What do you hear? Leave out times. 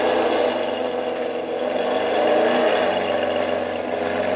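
Ferrari 599 GTB's naturally aspirated V12 running at low revs on its factory exhaust, with small rises and falls in revs.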